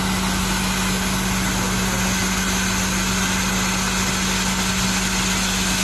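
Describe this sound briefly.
Hot-air SMD rework station blowing steadily: a constant rush of air with a low hum, as it reflows solder to fit a small coil onto a motherboard.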